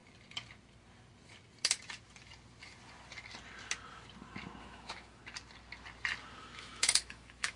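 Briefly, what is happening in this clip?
Scattered faint plastic clicks and snaps of a Beast Wars Megatron action figure's joints being turned and locked into place while it is transformed into robot mode, with light handling rustle between them.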